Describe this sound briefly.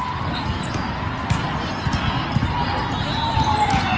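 Busy indoor volleyball tournament hall.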